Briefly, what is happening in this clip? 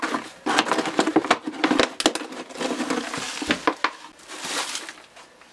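Dry soot, crumbled mud and broken brick rubble scraped and raked out of an old brick stove's firebox with a gloved hand and a wooden stick.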